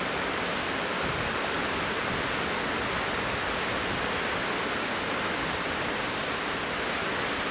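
Steady rushing of wind through the trees and over the microphone, an even, unbroken noise with no gusts standing out.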